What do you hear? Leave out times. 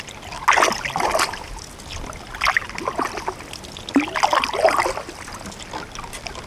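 Canoe paddle strokes in calm lake water.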